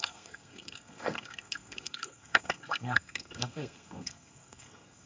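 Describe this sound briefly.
Handling noise: scattered clicks, knocks and rubbing as a phone is moved about against clothing in a wooden canoe.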